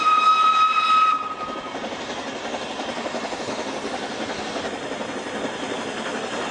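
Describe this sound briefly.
Narrow-gauge steam train on 2 ft gauge track.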